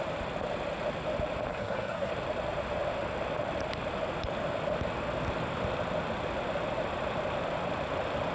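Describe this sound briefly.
Steady ambient rumble of an elevated station and the city around it, with a constant mid-pitched hum throughout.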